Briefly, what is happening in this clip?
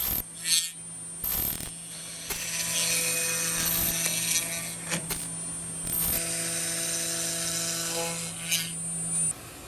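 CNC router spindle milling cherry wood with a small end mill: a steady motor whine under the chatter of the cutter.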